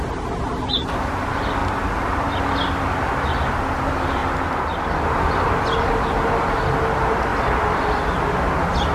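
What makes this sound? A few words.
bird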